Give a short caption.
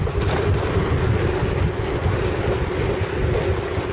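Wind buffeting the microphone of a camera hung around a cyclist's neck while riding, with steady rumbling noise from the ride.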